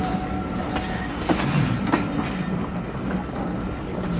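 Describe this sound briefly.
Passenger train hauled by Class 52 'Western' diesel-hydraulic D1062 running past.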